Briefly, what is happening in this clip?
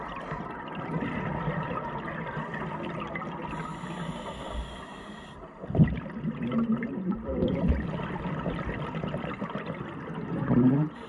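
Scuba diver breathing through a regulator underwater.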